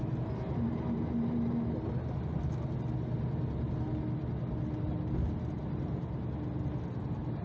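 Karosa LC735 coach's diesel engine and drivetrain running steadily at cruising speed, heard from inside the passenger cabin together with road noise.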